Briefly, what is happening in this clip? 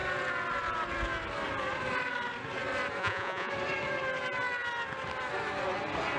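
Several 600cc supersport racing motorcycles at high revs. Their overlapping engine notes fall slowly in pitch as they pass and draw away.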